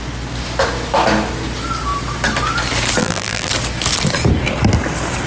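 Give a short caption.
Steady frying sizzle under a run of sharp clatters and crinkles as a disposable aluminium foil pan and metal tongs are handled on the counter.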